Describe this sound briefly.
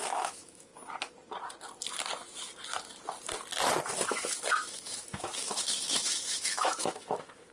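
Clear plastic shrink-wrap being torn and crinkled off a small cardboard box: irregular bursts of crackling and rustling.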